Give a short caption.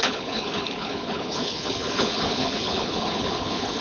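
Hankai Tramway streetcar running along the track, heard from inside at the front: a steady whine from the running gear with scattered clicks of the wheels over the rails.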